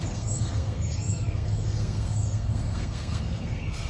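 Wild birds chirping, with several short high chirps and gliding whistles, over a steady low rumble.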